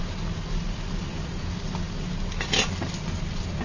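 Sliced onions and masala sizzling steadily in a hot steel kadhai. A single short, sharp clatter comes about three-quarters of the way through.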